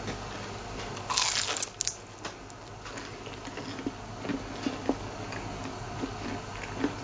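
A homemade fried samosa bitten into with a loud crunch of crisp pastry about one and a half seconds in, followed by quieter chewing with small crackles.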